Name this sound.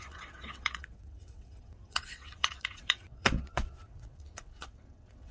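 frying food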